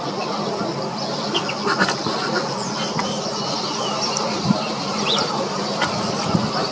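Wetland ambience: a steady mix of distant bird calls and a high insect-like buzz, with short high chirps now and then.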